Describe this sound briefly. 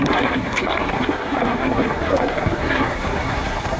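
Underwater lake sound: bubbles gurgling and crackling with many small clicks.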